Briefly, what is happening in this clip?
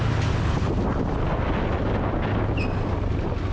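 Wind buffeting the microphone on a moving motorbike, over a steady low rumble of the bike's engine and road noise.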